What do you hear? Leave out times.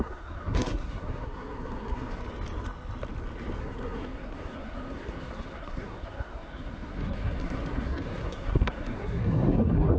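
Mountain bike riding fast down a dirt trail: wind buffeting the camera microphone over the rumble of tyres on packed dirt.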